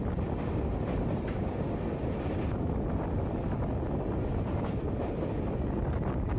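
Passenger train coaches running at speed: a loud, steady rumble of wheels on the rails with faint irregular clicks, as the coach crosses a river bridge. Heard from the open doorway, with wind rushing past the microphone.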